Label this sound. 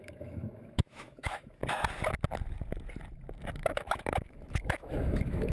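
surf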